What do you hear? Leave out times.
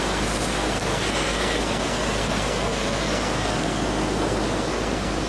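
Rushing water of the upper Yubetsu River, a mountain stream running over rocks, heard as a steady hiss.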